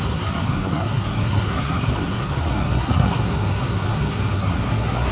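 Diesel engine of a John Deere 5405 tractor-mounted combine harvester running, a steady low rumble.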